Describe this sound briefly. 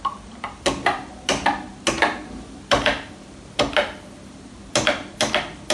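Keys on a Commodore PET 3032 keyboard being pressed, sharp irregular clacks, some singly and some in quick runs of three or four.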